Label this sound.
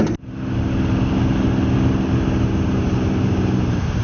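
boat engine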